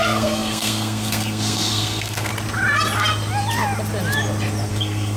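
Poultry calling: a scatter of short rising and falling calls, with a quick run of rapid notes about three seconds in, over a steady low hum.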